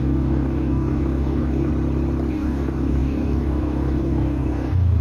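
Quad bike (ATV) engine running at a steady speed, close up. Near the end it changes to a lower, deeper note.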